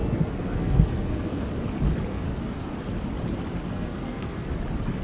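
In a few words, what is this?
thunderstorm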